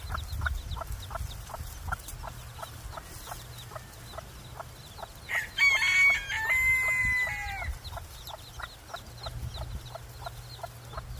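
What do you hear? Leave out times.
Bantam chickens, a white hen with her chicks.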